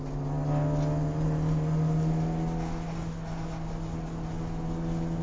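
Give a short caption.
In-cabin sound of the Honda Civic Type R CNF-R race car's turbocharged 2.0-litre four-cylinder engine running hard at high revs on track.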